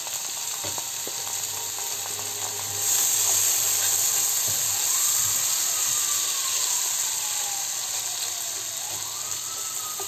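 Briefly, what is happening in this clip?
Chopped onion, green and red peppers and garlic sizzling in hot oil in a frying pan as they are stirred with a silicone spatula.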